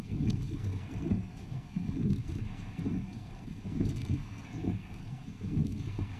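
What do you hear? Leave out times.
Low, muffled rushing of water along the hull of a moving quad sculling shell, mixed with wind buffeting the microphone.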